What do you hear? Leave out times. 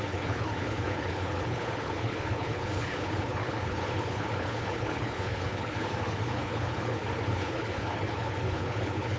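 Blower of a laminar-air-flow clean hood running, a steady hum and rush of air.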